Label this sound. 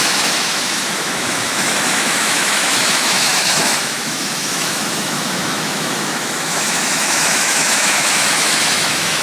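ocean waves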